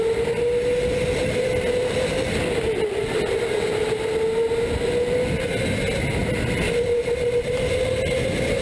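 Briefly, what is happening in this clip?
Electric go-kart motor whining, its pitch climbing with speed and dropping sharply several times as the kart slows for corners, over steady wind and tyre rush on an onboard microphone.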